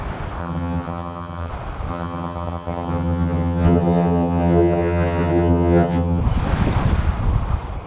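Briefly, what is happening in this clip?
Wind rushing over and buffeting an action camera's microphone during a tandem paraglider flight.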